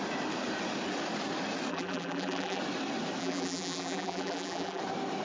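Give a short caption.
Freight train of autorack cars rolling past close by.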